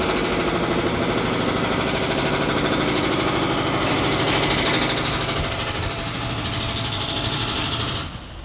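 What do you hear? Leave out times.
Demolition hammer pounding the concrete of a building being torn down: a fast, steady, continuous hammering.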